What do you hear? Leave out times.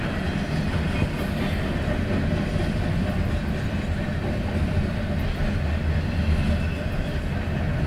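Freight train cars rolling past at speed: a steady rumble of wheels on rail with clickety-clack over the rail joints.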